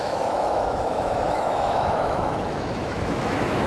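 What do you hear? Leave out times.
Tamiya Monster Beetle radio-controlled truck driving on sand.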